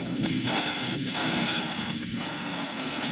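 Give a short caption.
Oxy-fuel gas torch hissing steadily as its flame heats the rusted sheet-steel floor of a tricycle sidecar.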